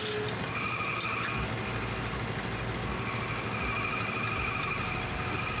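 New Holland skid steer's engine running, with a high whine that comes in about a second in, drops out, and returns from about three seconds on as the loader bucket tips. Dirt and brush spill from the bucket into a metal dump cart.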